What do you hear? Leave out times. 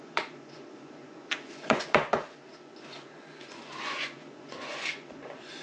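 A metal scoop scraping brownie batter from a mixing bowl and knocking against the bowl and the muffin tin.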